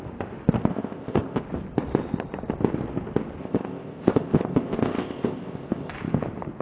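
Many fireworks and firecrackers going off at once: a dense, irregular stream of overlapping pops and bangs, several a second, with no pause.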